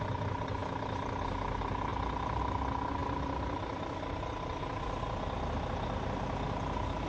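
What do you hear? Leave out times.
Scania R truck's diesel engine idling steadily.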